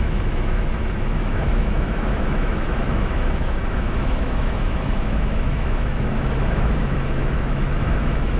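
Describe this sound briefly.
A car driving along a highway: steady engine, tyre and wind noise, heaviest in the low end.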